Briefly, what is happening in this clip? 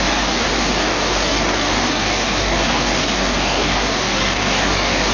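Risense CC-690 tunnel car wash machine running: a steady, loud rush of water spray and spinning brushes scrubbing a car.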